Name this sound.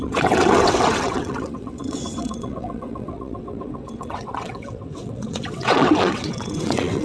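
fish splashing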